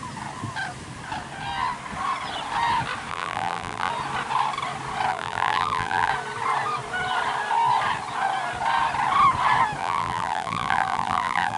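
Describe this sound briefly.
A large flock of common cranes calling in flight, many birds at once, their calls overlapping without a break. A faint steady low hum runs underneath.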